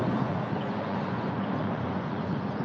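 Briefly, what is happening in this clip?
Steady low hum under an even rushing noise, with a few faint clicks.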